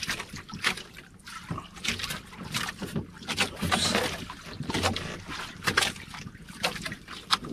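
Small waves slapping and splashing against the hull and outriggers of a small outrigger boat, in irregular sharp splashes and knocks over a steady wash of water.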